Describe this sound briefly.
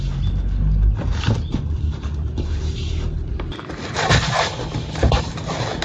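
Hands kneading a stiff flour dough in a stainless steel bowl.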